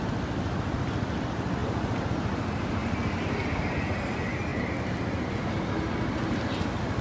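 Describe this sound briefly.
City street traffic at night: a steady rumble of motor vehicle engines and tyres.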